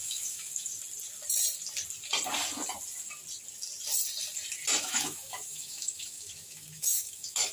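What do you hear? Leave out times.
Steel slotted ladle scraping and clinking against a stainless-steel kadai and tapping against a steel mixer jar as fried urad dal and green chillies are scooped across, in many irregular strokes over a steady faint hiss.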